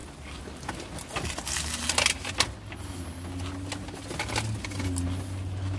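Scattered clicks and crinkling from a hand-held burger being handled and eaten, over a low steady hum. The loudest cluster of crackles comes a little past one and a half seconds in.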